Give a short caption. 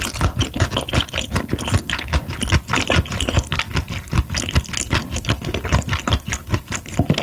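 Close-miked chewing of raw Chinese herring sashimi: a dense, continuous run of rapid mouth clicks and smacks.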